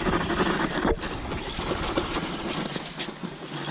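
Handling noise aboard a plastic fishing kayak: one dull knock about a second in, over a low rumble of wind on the microphone that fades out, with a couple of faint clicks near the end.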